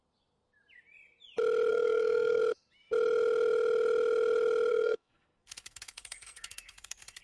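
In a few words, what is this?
telephone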